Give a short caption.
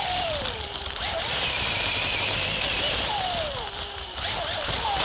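Onboard sound of a race car at speed on an oval.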